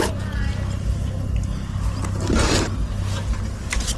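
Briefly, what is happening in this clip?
Scattered metallic clinks and knocks from work on pressed-metal roof tiles.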